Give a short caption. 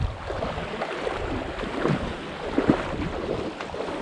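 Shallow seawater sloshing and lapping around a wader's legs, with wind buffeting the microphone.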